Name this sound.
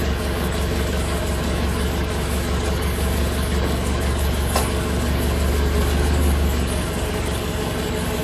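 forklift engine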